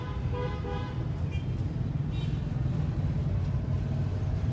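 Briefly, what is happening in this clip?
Street traffic rumbling steadily, with vehicle horns honking several times.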